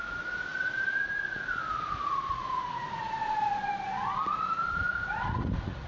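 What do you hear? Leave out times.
Emergency vehicle siren.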